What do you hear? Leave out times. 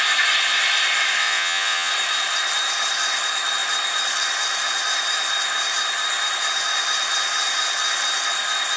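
HO-scale model freight train running past on its track.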